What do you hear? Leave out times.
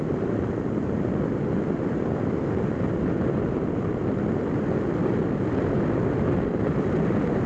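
Piaggio MP3 500 scooter riding at a steady speed: its single-cylinder engine drones evenly under a constant rush of wind noise.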